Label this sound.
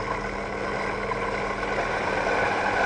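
coffee grinder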